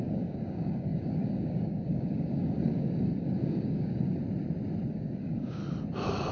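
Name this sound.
breathing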